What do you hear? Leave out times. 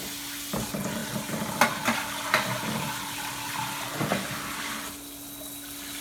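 Dishes and pans clinking and knocking in a kitchen sink as they are washed by hand.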